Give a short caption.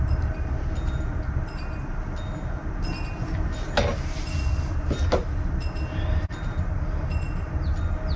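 Steady low outdoor rumble with a few light clicks and taps as 3D-printed plastic letter patterns are drawn out of a rammed green-sand mould.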